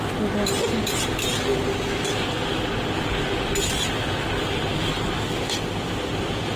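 Metal spatula scraping and clinking against a metal wok as leafy greens are stir-fried, over a steady sizzle. The clinks come irregularly, with one louder clank late on.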